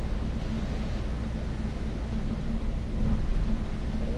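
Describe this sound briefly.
Cabin noise of a coach bus under way: steady engine and road noise with a low hum.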